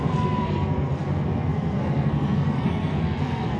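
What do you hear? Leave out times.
Cabin sound from the rear of a NABI 40-foot transit bus with a Cummins ISL9 inline-six diesel and a ZF Ecolife six-speed automatic: the engine runs steadily, swelling and easing several times as the bus pulls away and slows.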